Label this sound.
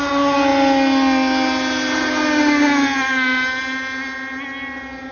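RC boat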